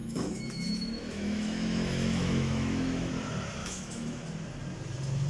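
Punches landing on a hanging heavy bag, with a couple of sharp thuds and the bag's chain clinking as it swings, over a steady low drone that is the loudest sound throughout.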